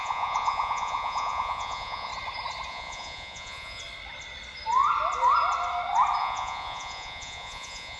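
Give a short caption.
Northern grey gibbons (Hylobates funereus) singing.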